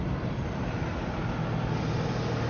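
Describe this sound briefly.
Street traffic below, with a heavy vehicle passing: a steady engine and road noise that swells gradually.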